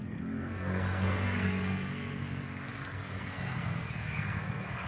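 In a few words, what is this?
diesel locomotive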